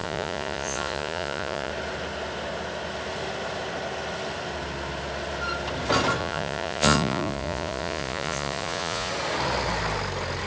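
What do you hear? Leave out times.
Bobcat 773 skid-steer loader's diesel engine running steadily as the machine drives and turns.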